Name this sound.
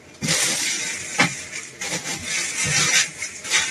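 plastic bag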